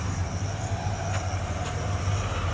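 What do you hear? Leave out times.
Steady low mechanical hum, like an engine or machine running, under an insect chirping in a regular high-pitched pulse.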